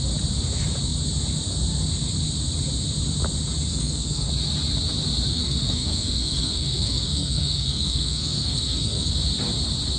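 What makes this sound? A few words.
insects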